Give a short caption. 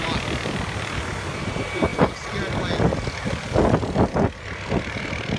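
A helicopter hovering low over the water, its rotor and engine running steadily under the outdoor noise.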